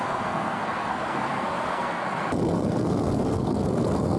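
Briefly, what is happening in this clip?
Highway traffic noise: cars passing on an expressway, a steady rushing hum. The sound shifts abruptly a few times.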